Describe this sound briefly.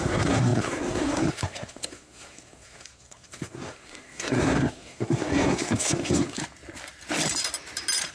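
Steel snare support cable and its metal fittings being handled against a tree, rattling and clinking in irregular bursts, with dull crunches of snow underfoot.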